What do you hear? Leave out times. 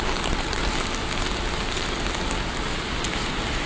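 Steady rain pattering on an umbrella, many small drop ticks over a continuous hiss, with a steady low rumble underneath.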